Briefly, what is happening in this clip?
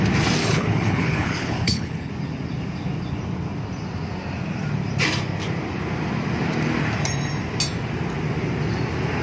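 An engine running steadily.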